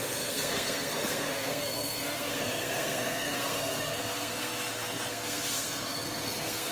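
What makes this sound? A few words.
vacuum cleaner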